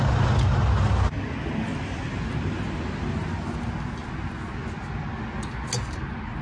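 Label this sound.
wiper blade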